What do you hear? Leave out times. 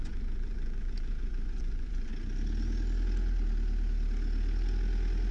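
Toyota Hilux pickup's engine running at low revs as the truck crawls over a rough gravel track, picked up by a microphone mounted low on the outside of the body beside the front wheel.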